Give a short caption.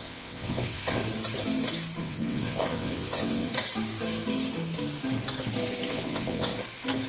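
Sliced banana flower dropping into a hot wok of shrimp sauce and sizzling as it fries, with a metal spatula scraping and clacking against the wok as it is stirred.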